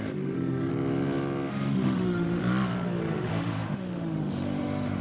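Kawasaki KLX 110 pit bike's small single-cylinder four-stroke engine revving up and down as the bike is ridden hard, its pitch rising and falling several times.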